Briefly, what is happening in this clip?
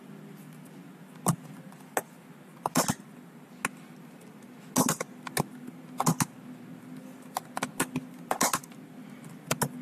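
Typing on a computer keyboard: irregular keystroke clicks in short clusters, with pauses between them.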